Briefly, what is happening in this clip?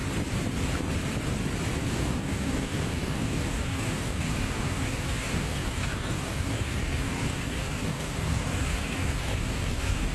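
Motorboat under way.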